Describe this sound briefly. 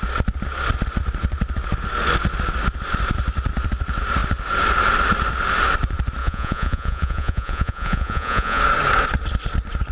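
Go-kart engine running at speed around the track, its note fairly steady with small swells, over a heavy low rumble.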